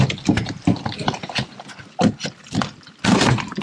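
Irregular knocking and clattering as a crab pot and two large mud crabs are handled, with a few louder clusters of knocks.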